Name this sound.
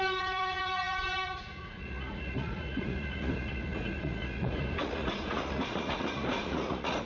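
train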